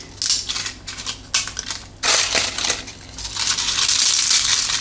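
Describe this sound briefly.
Crisp fried appalams (papads) being crushed and broken apart by hand.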